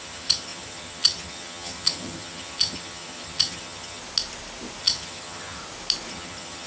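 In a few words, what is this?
scissors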